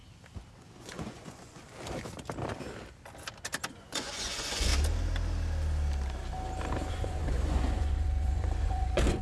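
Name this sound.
car engine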